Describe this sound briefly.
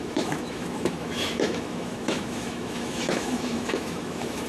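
About eight sharp knocks and clicks at irregular intervals, over a steady low room hum.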